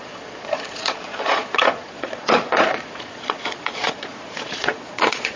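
ATG adhesive tape gun being run over paper: irregular clicks and short scraping rasps, the loudest two close together about two and a half seconds in, with paper being handled.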